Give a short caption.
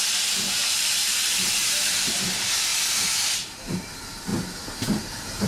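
GWR 4575 class 'Small Prairie' 2-6-2T steam locomotive working an auto-coach.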